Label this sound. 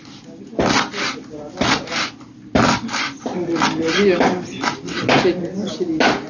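knocking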